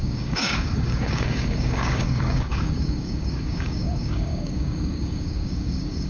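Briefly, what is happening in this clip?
White-breasted waterhens calling.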